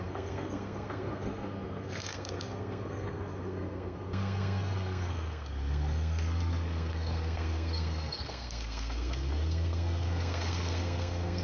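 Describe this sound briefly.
CAT D6R XL crawler bulldozer's diesel engine running under load.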